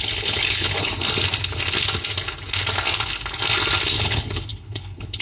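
Dense crackling, clicking static over a steady low hum, easing off near the end.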